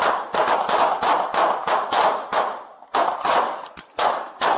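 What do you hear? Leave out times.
Police handgun fire.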